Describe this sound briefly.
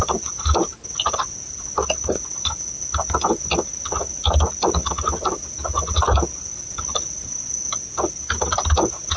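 Fast, irregular typing on a compact wired Lapcare computer keyboard.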